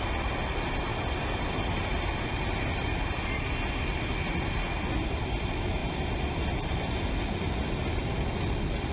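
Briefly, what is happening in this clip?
Steady roar of jet engines and rushing air heard from inside an airliner cabin during final approach and landing.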